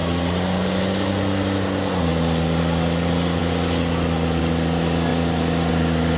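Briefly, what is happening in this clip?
A JCB Fastrac tractor's diesel engine runs hard under load while towing an unloaded dump truck.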